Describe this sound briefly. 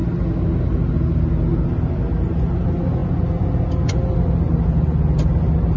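Steady road and engine noise inside a car cruising at highway speed, with an engine hum whose pitch drifts slowly up and down.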